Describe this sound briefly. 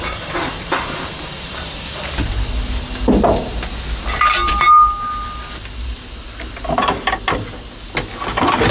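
Water rushing from a water crane's hose into a steam locomotive's tank.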